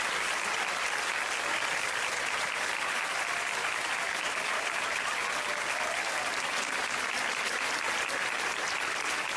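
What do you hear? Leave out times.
Steady applause from a crowd.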